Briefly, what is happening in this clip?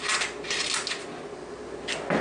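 Parchment paper crinkling and rustling in short, irregular crackles as it is handled along the edges of a metal sheet pan.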